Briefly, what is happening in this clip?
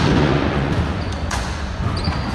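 Badminton rally.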